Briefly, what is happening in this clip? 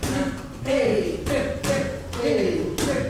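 Boxing gloves smacking pads in quick punch combinations during a Muay Thai drill.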